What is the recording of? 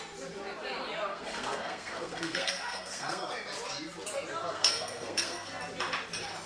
Soundscapes > Urban
Early Morning in a Milan Café